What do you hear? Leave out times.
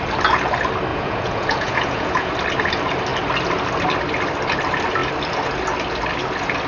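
Tap water running steadily into a stainless steel sink as dishes are rinsed by hand, with a few short clinks of crockery.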